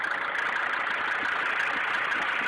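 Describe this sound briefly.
Mercedes W124 2.5-litre five-cylinder turbo diesel engine idling steadily.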